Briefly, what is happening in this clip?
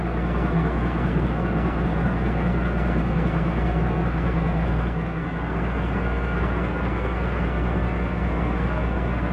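Class 42 'Warship' diesel-hydraulic locomotive's twin Maybach diesel engines idling steadily.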